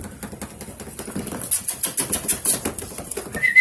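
Rapid light clicking and ticking from puppies' claws scrambling on a hard, glossy floor as they play, thickest about one and a half seconds in for about a second. A high, steady whistle starts near the end.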